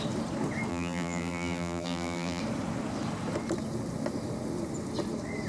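Small songbirds calling in short, warbling chirps, a run of them in the first couple of seconds and another near the end, with two sharp clicks in between.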